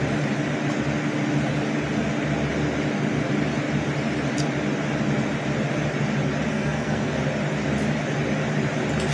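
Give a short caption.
Space heater running: a steady whir with a low, even hum.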